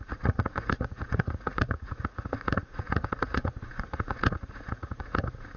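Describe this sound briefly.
Footsteps on a concrete sidewalk together with the knocking and rubbing of a body-worn camera as the walker moves: a steady run of short knocks and scuffs.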